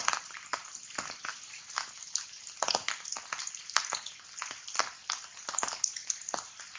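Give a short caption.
Rain falling on leaves: an irregular patter of drop taps over a steady high hiss.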